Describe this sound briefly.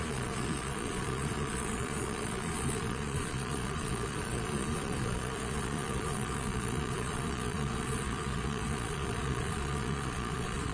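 Karnaval cotton candy machine running, its motor spinning the head with a steady hum and a thin, even whine over it.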